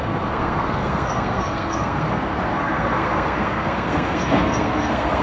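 A Class 66 diesel-electric locomotive hauling a container train on approach, its two-stroke V12 diesel engine running with a steady rumble that grows slowly louder. A few short, high chirps from small birds come through above it.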